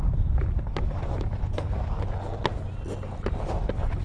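Footsteps on a wooden playground balance beam: a string of light, irregular taps as a person steps along it, over a low steady rumble.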